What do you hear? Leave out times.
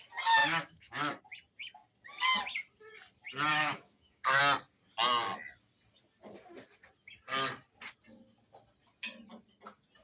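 Domestic geese honking: a string of loud honks at irregular intervals, with fainter calls in between.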